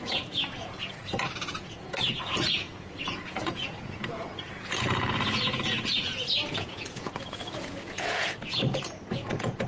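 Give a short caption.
Birds chirping in short calls in the background, with a few sharp clicks and knocks as the drill and engine are handled.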